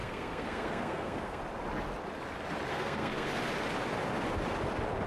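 Rushing noise of strong wind and surf. It swells about two and a half seconds in and eases off just before the end.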